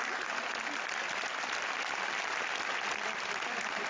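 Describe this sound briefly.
Large audience applauding steadily and loudly for a sustained stretch.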